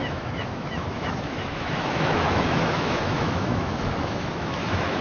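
Sea surf washing onto the beach, a steady wash that swells about two seconds in, with wind on the microphone.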